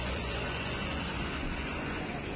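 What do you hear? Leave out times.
Car engine running amid a crowd jostling around the car, with indistinct voices and a heavy low rumble from the microphone being knocked about.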